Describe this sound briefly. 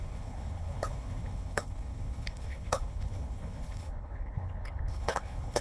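Metal spatula stirring and scraping through pork and green tomato slices frying in a steel wok.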